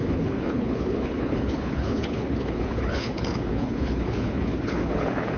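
Supermarket checkout-area ambience: a steady low rumble of the hall with a few brief clicks and rattles from the counters around the middle.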